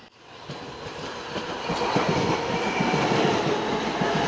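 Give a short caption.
Subway train pulling out on a far track: its traction motors whine up in pitch while the wheels click regularly over rail joints.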